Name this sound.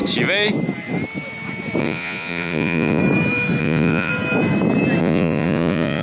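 RC jet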